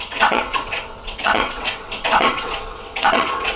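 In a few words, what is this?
gear puller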